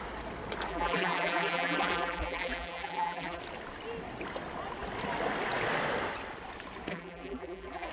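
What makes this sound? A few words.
sea waves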